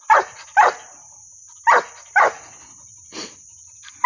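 A young Mountain Cur hound barking up a tree, treeing a baby squirrel. The barks come in pairs, two and then two more, with a fainter fifth near the end.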